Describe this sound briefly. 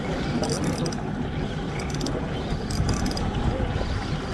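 Steady low rumble of wind and sea water around a boat, with brief high hissing sounds now and then.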